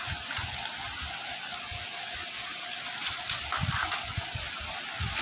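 A packaging tray and the earbud charging case being handled by hand. There are soft bumps, then a cluster of short clicks and crinkles about three to four seconds in and one more near the end, over a steady hiss.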